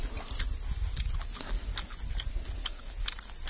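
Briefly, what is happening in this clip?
Outdoor ambience with no voice: a low wind rumble on the microphone, a steady high-pitched hiss, and scattered small clicks and ticks.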